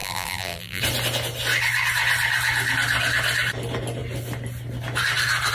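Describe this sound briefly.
Teeth being brushed with a toothbrush: a rhythmic scrubbing.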